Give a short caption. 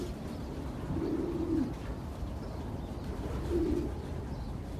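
Racing pigeons cooing.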